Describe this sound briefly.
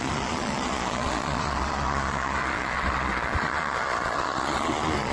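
Distant rumble of an Atlas V rocket in flight.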